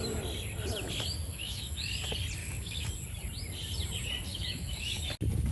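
Many birds chirping and calling in quick, varied notes over a steady high insect drone and a low rumble. Near the end the sound drops out for an instant, then gives way to louder low thumps.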